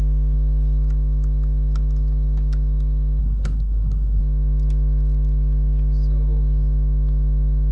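Loud, steady electrical mains hum with a stack of evenly spaced overtones, picked up on the recording, with a few faint clicks over it.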